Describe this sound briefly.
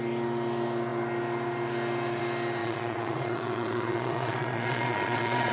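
Leaf blower running steadily with its motor at a constant pitch and a rush of air.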